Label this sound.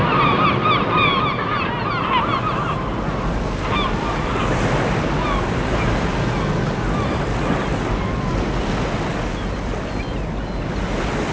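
birds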